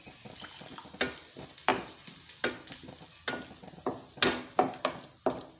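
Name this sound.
frying food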